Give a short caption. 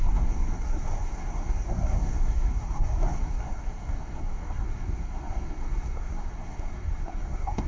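Muffled underwater sound picked up by a submerged camera in a river.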